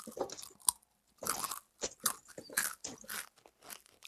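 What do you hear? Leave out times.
Crunching and chewing of a crunchy spicy snack, picked up close by a headset microphone: many short, irregular crisp crunches.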